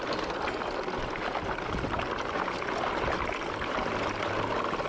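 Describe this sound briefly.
Steady rushing of shallow water flowing along a concrete channel.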